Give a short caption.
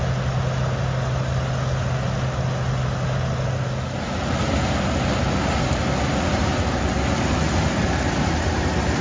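Steady running of harvest machinery engines with a strong low hum.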